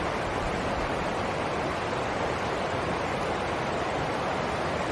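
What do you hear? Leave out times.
Shallow stream rushing over rocks and a small cascade: a steady, even rush of water with no change.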